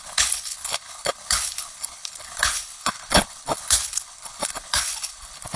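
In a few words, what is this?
knocking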